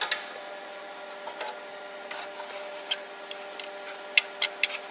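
Open-frame relay in a solid-state linear amplifier worked by hand, its spring-loaded armature snapping the contacts with small sharp clicks: a few scattered ones, then a quick run of about five near the end. A faint steady hum runs underneath.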